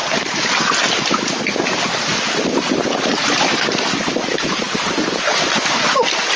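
Creek water running and splashing over rocks in a steady rush, with small splashes.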